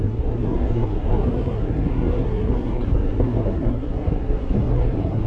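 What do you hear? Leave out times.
Triumph Tiger Explorer 1200 motorcycle ridden at a steady cruise: a constant engine drone with wind rushing over the camera microphone, unchanging throughout.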